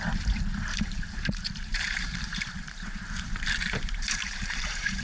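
Drift gillnet being hauled hand over hand over the gunwale of a small wooden boat at sea: wet rustling of netting and scattered knocks against the hull over a steady low rumble.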